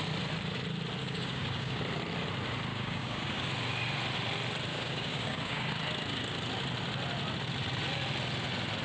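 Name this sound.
motorcycle engine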